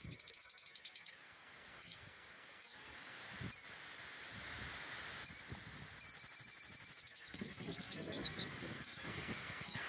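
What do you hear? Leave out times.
Killdeer alarm calling.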